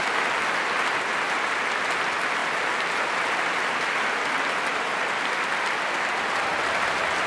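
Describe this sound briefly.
Concert-hall audience applauding.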